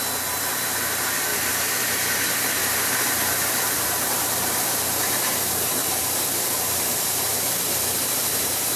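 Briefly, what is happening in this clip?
Kern 400-watt CO2 laser cutter cutting brass sheet: a loud steady hiss of the assist gas blowing through the cutting nozzle, over a low evenly pulsing machine hum.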